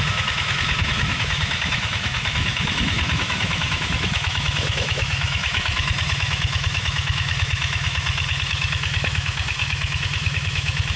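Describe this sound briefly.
Single-cylinder diesel engine of a two-wheel walking tractor running steadily under load while it pulls a disc plough through dry soil, a fast even chugging.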